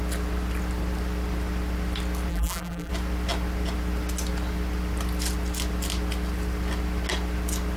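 Eating sounds of a person eating fried tilapia with her fingers: scattered wet mouth clicks and lip smacks while chewing, over a steady electrical hum. There is a short closed-mouth 'mm' at the start and another near the end.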